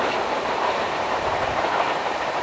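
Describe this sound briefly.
Amtrak passenger cars rolling on the rails, the wheel noise fading steadily as the train moves away.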